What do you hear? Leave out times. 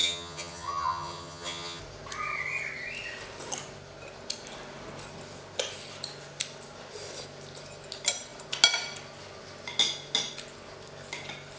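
Metal spoons and forks clinking and scraping against ceramic plates and a glass bowl during a meal, in irregular short clicks, over a steady low hum.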